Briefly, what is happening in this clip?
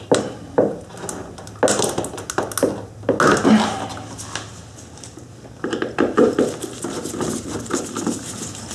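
Hand work on a car's front lamps: a screwdriver and the plastic lamp housings and trim being handled, unscrewed and pried out. It comes as irregular clusters of clicks, scrapes and knocks with short pauses between.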